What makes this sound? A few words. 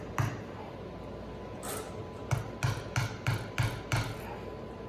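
hammer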